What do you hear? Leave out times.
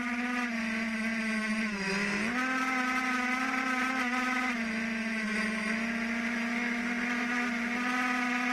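Drone's electric motors and propellers whining steadily at a high, even pitch, the pitch dipping briefly several times as the craft manoeuvres.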